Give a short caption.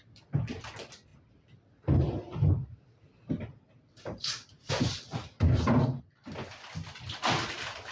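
Kitchen cupboard doors opening and shutting, with irregular knocks and rustling of plastic packaging as groceries are put away.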